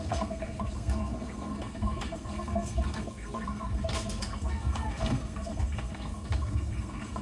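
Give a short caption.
Water running and dripping at a kitchen sink, with scattered light clinks and knocks of a bowl and utensils as vegetables are handled.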